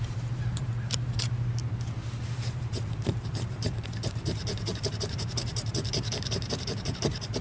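Victorinox Hiker pocketknife blade scraping a magnesium fire-starter bar to shave off a pile of magnesium tinder. The short scrapes are scattered at first and come quicker and steadier from about halfway.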